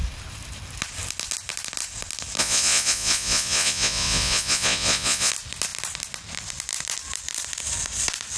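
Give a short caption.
Knallfried crackling firecracker going off on the ground.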